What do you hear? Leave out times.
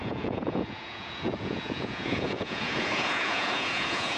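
Boeing 767-300 airliner's jet engines on landing approach, passing low overhead: the engine noise swells to its loudest.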